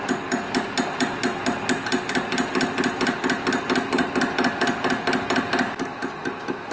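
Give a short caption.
Metal lathe running under power with a steady whine.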